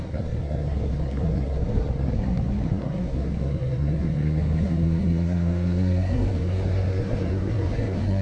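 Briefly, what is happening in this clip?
Suzuki GSX-R1000 K7's inline-four engine being ridden.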